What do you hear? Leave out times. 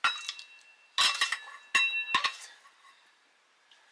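Metal dishes and utensils clinking irregularly while food is served and eaten.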